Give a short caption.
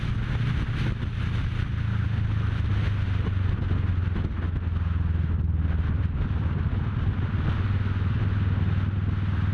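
Sport motorcycle engine running at a steady cruising speed, with only small changes in pitch. Wind rushes over the camera's microphone throughout.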